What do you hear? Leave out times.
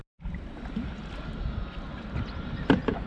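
Sea kayak paddling on calm water: paddle blades dipping and splashing.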